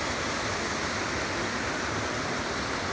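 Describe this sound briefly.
River water rushing steadily over rocks below, an even unbroken water noise.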